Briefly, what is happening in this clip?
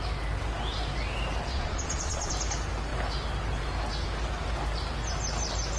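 Night-time wildlife calls over a steady hiss.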